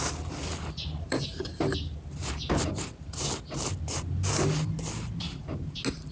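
A spoon spreading a gritty brown sugar and butter paste over a slice of bread: repeated soft scraping strokes, with one sharp click near the end.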